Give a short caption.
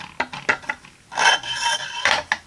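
Hard plastic parts of a coffee pod carousel being unwrapped and handled.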